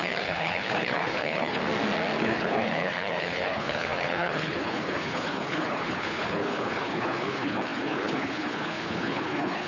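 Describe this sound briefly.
Several motocross bikes racing, their engines revving up and down with many overlapping pitches.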